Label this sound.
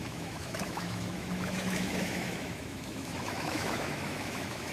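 lapping water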